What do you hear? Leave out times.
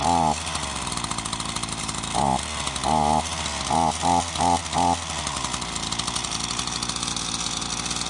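A new Sterwins PCS2-35.3 two-stroke chainsaw pull-started on its first run with the choke off: a couple of quick pulls.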